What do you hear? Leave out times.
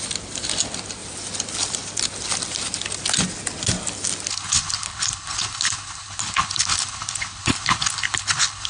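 A large steel circlip being worked into its groove on a small ATV clutch assembly with a screwdriver: irregular metallic clicks, taps and short scrapes.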